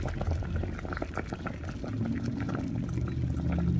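Water at a rolling boil in a stainless-steel pot: a faint, quick, irregular patter of bubbles popping, with a low steady hum underneath that grows stronger about halfway through.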